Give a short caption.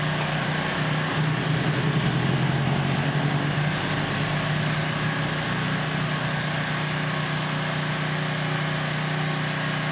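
Engine of a boom lift truck running steadily at idle.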